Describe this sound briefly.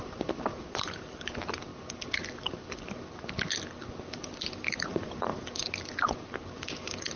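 ASMR mouth sounds made close to a microphone.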